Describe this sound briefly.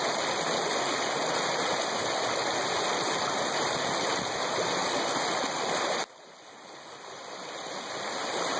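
Small stream rushing and rippling over a shallow riffle, a steady hiss of running water.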